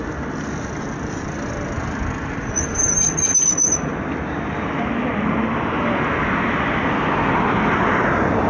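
Road traffic passing on a bridge: a steady rush of tyre and engine noise that grows louder through the second half as a vehicle approaches. About three seconds in there is a brief high-pitched squeal with a few clicks.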